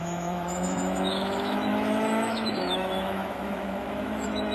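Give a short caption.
BMW E30 3 Series slalom car's engine revving up and falling off again and again as the car accelerates and brakes between the cones.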